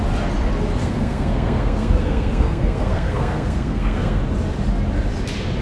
Oxford Street, London, Royaume-Uni - Tube Oxford Circus
Waiting fo the tube in Oxford Circus Station, Zoom H6
London, UK, 16 March 2016